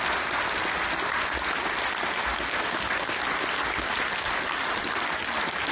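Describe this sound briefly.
An audience applauding.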